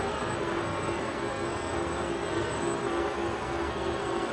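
Heavy machinery running steadily: a loud, even rush with a low hum that pulses at a regular beat, and a faint thin high whine.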